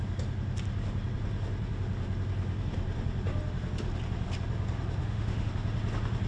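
A motor vehicle's engine running steadily with a low, even drone, with a few short clicks or rattles over it.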